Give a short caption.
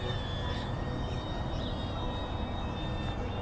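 Outdoor ambience: wind rumbling on the microphone and birds chirping now and then, over a steady high whine.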